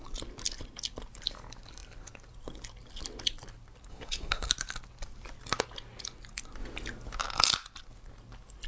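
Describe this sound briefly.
Cooked crab claw shells cracking as they are broken open by hand and bitten, with crunching and chewing. Many sharp snaps throughout, with a few louder spells of crunching.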